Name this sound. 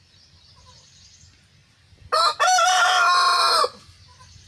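rooster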